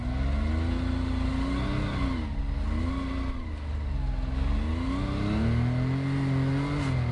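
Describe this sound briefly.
Can-Am Maverick X3 side-by-side's turbocharged three-cylinder engine, heard from the cockpit, revving up and falling back again and again under the throttle while driven over sand, with rushing wind and dirt noise underneath.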